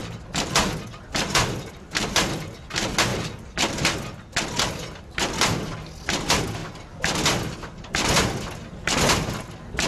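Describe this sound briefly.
Lowrider Cadillac hopping on its hydraulic suspension.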